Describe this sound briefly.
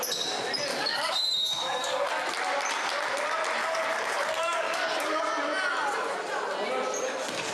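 Basketball game sound in a large sports hall: a ball dribbling and bouncing on the hardwood court amid players' and spectators' shouting, with the hall's echo.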